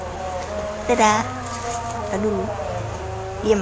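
A young woman humming and vocalising close to the microphone: held, buzzing tones with short louder voice sounds about a second in and near the end.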